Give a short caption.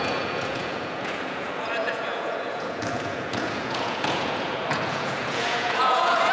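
Basketball bouncing on a gym court during play, with scattered sneaker squeaks and players and spectators calling out, echoing in a large hall.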